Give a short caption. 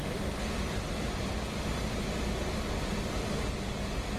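Boeing 737-800 flight-deck noise on approach: a steady, loud rush of air with a low hum underneath.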